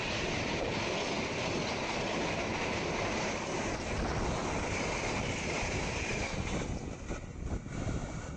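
Passenger train coaches passing close by: a steady rumble and clatter of wheels on the rails, growing quieter after about three-quarters of the way through as the train moves away.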